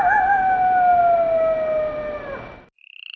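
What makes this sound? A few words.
wolf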